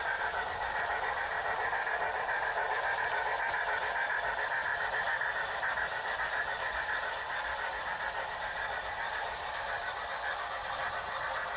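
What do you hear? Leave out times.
Sound decoders of three DCC model steam locomotives (a Bachmann GS4, a Bachmann Niagara and a Berkshire) playing steam-engine running sounds through their small speakers, with the trains' wheels rolling on sectional track: a steady, thin-sounding mix with no low end.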